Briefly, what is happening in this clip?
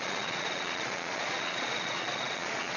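Steady rain falling, with a cricket trilling in long high-pitched runs broken by short pauses.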